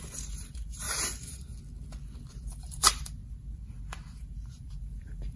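White athletic tape being pulled off the roll and torn by hand for closure strips: a few short rips with small crackles and clicks as the strips are laid on.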